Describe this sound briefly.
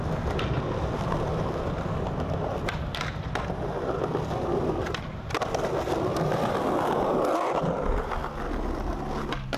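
Skateboard wheels rolling over stone paving, broken by sharp clacks of tail pops, landings and the board striking granite ledges, repeated over several tricks. There are longer stretches of scraping as the board slides along the ledges.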